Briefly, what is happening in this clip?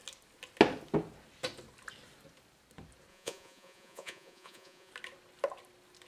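A rubber spatula stirring a thick coconut-milk and masa harina pudding mixture in a stainless steel pot as it begins to thicken after boiling water was added: soft squishing with scattered knocks and taps of the spatula against the pot.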